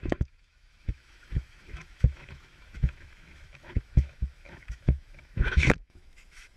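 Irregular dull thumps and rubbing from a handheld action camera being jostled and swung while hiking up a snowy slope, with a louder scrape about six seconds in.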